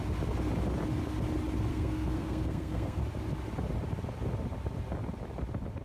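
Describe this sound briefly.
Motorboat engine running with wind buffeting the microphone.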